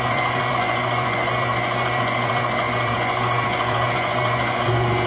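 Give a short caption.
KitchenAid tilt-head stand mixer running steadily, its motor humming as the beater works pound-cake batter in the steel bowl.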